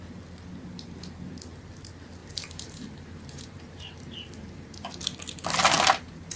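Scored white Lifebuoy bar soap crunching as fingers break the cut cubes loose: scattered small crisp crackles, then a louder burst of crunching about five and a half seconds in.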